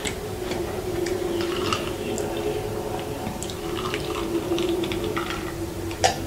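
Close-miked mouth sounds: faint chewing, then sips and swallows of sparkling water from a glass, with small wet clicks throughout and one sharper click about six seconds in. A faint steady hum runs under most of it and stops at that click.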